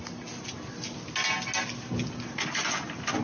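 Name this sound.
bead toy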